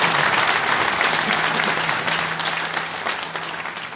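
Concert audience applauding, the applause fading out steadily toward the end.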